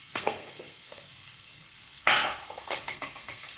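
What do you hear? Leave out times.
Ponnaganti (sessile joyweed) greens sizzling steadily in a frying pan.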